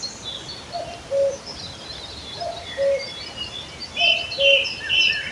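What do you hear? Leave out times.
Woodland birds singing.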